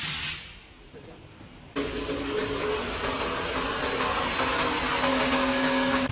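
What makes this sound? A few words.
mixer motor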